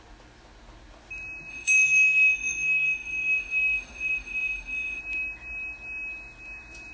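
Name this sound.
chime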